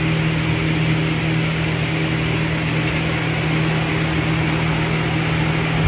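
Steady background hiss with a low electrical hum underneath, with a soft low bump near the end.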